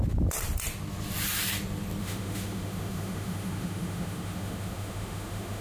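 A few sharp clicks and handling noise, then a short hiss, then a steady low mechanical hum like a running fan.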